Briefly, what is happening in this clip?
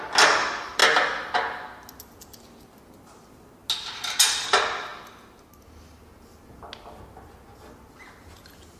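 Scattered metal clanks and knocks of suspension parts and hand tools.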